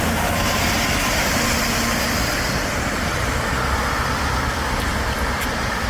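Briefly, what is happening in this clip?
Town-centre road traffic: an Alexander Dennis Enviro400 City double-decker bus passing.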